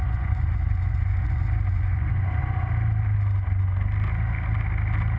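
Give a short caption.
Engine of an ATV fitted with snow tracks, running steadily under load through deep snow.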